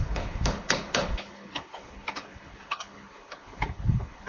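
Irregular light metallic clicks and taps as metal parts of a milling machine's feed gearbox are handled and fitted by hand. Several come close together in the first second or so, then scattered single ticks follow.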